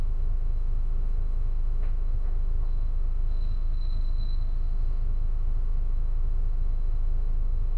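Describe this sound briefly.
Isuzu Erga city bus's diesel engine idling, heard from inside the cabin as a steady low rumble while the bus stands still.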